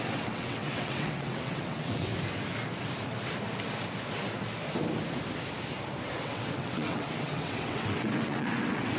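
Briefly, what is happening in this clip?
Chalkboard duster wiping a blackboard: a steady dry rubbing.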